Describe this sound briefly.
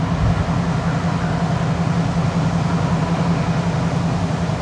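Diesel switcher locomotive's engine running steadily as it moves slowly with a boxcar and tank car in tow.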